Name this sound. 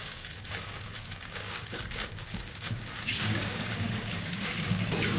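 water tap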